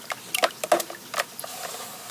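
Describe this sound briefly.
A raccoon playing in a shallow bath of water and ice cubes.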